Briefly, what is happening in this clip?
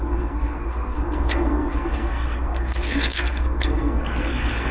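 Masking tape being peeled and crumpled off a painted diecast model body by hand: a run of crackles and crinkles.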